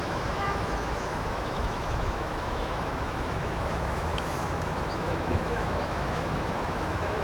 Soundscapes > Urban
20250312 TheUpperPartJardinsMontbau Humans Natura Bird Nice
Bird, Humans, Jardins, Montbau, Nature, Nice, Part, The, Upper